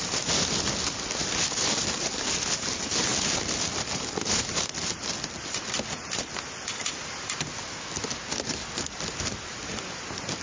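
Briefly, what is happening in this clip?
Gusty wind from an approaching typhoon, rising and falling, with many scattered sharp clicks and knocks through it.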